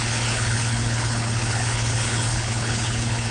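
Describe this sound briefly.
A steady low machine hum with hiss.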